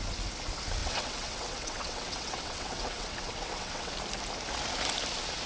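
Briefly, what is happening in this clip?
Flour-coated chicken wings deep-frying in hot canola oil in a pot: a steady sizzle with fine crackling.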